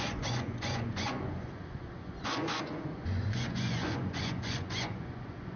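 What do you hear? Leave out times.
Cordless drill-driver backing out and driving a roof screw through a mounting bracket into corrugated metal roof sheeting.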